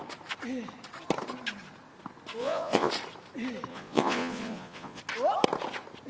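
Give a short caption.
Tennis rally on clay.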